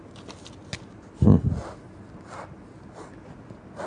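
Pens scratching and tapping faintly on paper as picks are written down, with a brief murmur of voice about one and a half seconds in.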